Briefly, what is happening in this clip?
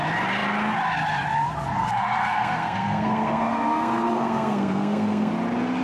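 Audi A4 saloon drifting on smoking tyres.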